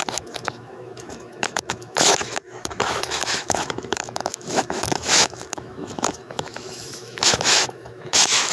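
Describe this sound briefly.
A pet rat's claws scratching and scrabbling over a fabric blanket on a chair: irregular clusters of scrapes, rustles and small clicks, starting and stopping as it moves.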